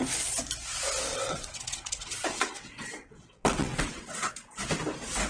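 A boxed turntable being pulled out of its cardboard box: styrofoam end caps rubbing and squeaking against cardboard, with rustling plastic bag and knocks. The handling turns suddenly louder just past halfway.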